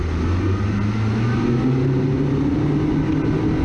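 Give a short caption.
Boat motor speeding up.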